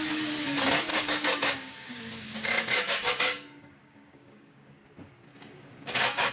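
Cordless impact wrench tightening the clamp nuts on a truck's exhaust stack: the motor runs with a wavering whine and breaks into short bursts of rapid hammering twice, stops about three seconds in, then gives one more brief hammering burst near the end.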